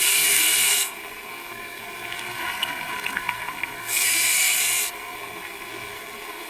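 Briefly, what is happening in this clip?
Scuba diver breathing through a regulator underwater.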